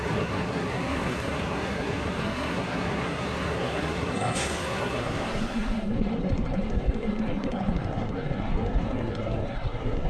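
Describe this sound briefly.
Truck engines running steadily among port traffic, a constant mechanical noise with a low hum.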